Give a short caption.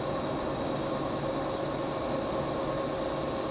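Paper slitting machine running: a steady mechanical hum with several steady tones over an even whir, unchanging throughout.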